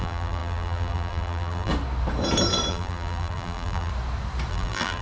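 Tools and objects being shifted by hand under a workbench: a few scattered knocks and clicks, and a brief ringing clink about two seconds in. Underneath is a steady low hum.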